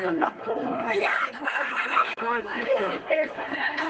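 Spectators chatting, several voices talking over one another close to the microphone.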